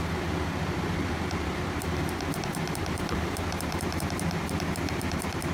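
Repeated clicks from the arrow button on a Bushnell Trophy Cam HD Aggressor trail camera's keypad, pressed over and over to step the interval setting up. The clicks come in runs of several a second, with a short pause after the first few, over a steady low hum.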